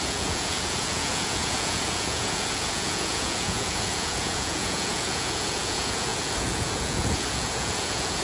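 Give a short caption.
Steady, unbroken rush of a man-made waterfall pouring into a shallow stream.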